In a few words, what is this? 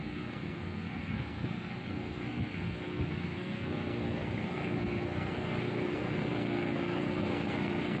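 boat engine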